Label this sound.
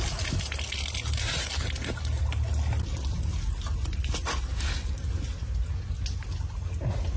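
water splashing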